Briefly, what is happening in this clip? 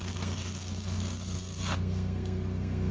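Stick-welding arc from a 5/32 E6010 (5P) electrode running a root pass on rusty steel, burning through the rust.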